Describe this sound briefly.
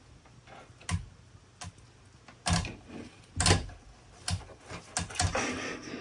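Black-throated monitor lizard's claws clicking and scraping on a wooden ramp and ledge as it climbs: faint, irregular taps.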